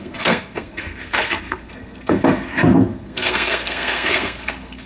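A cardboard shoe box being opened and handled: several knocks and thuds, the heaviest about three seconds in. Then about a second of crinkly rustling as the wrapping inside is pulled open.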